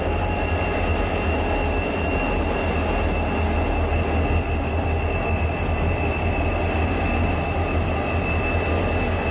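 C class diesel-electric locomotives moving under power: a deep, steady engine drone with a high, steady whine over it. Sharp clicks of wheels over the rail come and go throughout.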